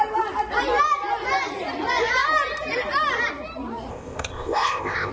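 Several children's voices talking and calling out over one another, an overlapping chatter of kids.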